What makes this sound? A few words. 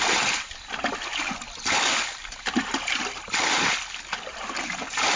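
water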